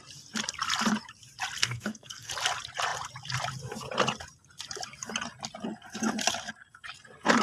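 Shallow water splashing and dripping in irregular bursts as hands work through it.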